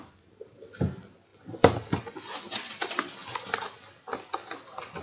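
A cardboard product box being handled and opened by hand on a wooden table. There are a few sharp knocks and taps, the loudest about one and a half seconds in, then a stretch of scraping and rustling of cardboard and packaging with many small clicks.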